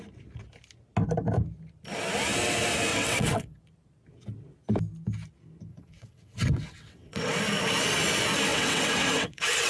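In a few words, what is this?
cordless drill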